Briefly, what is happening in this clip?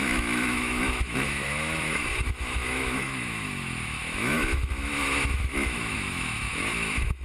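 Dirt bike engine heard from the rider's helmet camera, revving up and dropping back again and again as the throttle opens and closes through a motocross lap, with wind and track noise underneath.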